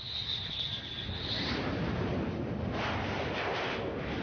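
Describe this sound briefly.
Twin jet engines of an F-14 Tomcat at full power as it takes off and pulls into a steep climb.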